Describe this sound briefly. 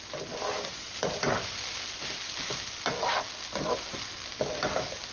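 Raw rice with chopped onion and garlic sizzling in hot oil in a caldero, stirred continuously, with frequent irregular scrapes and clinks of the utensil against the pot.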